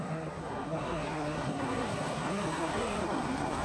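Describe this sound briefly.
Diesel engine of a Mercedes-Benz 917 fire engine approaching at low speed, with road noise, growing steadily louder as it nears.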